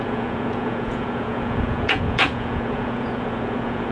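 Hammer striking the end of a flathead screwdriver held against a metal trailer coupler: one sharp tap at the very start, then two more about two seconds in, a third of a second apart.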